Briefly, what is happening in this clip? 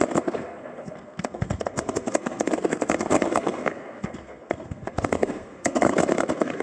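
Fireworks display.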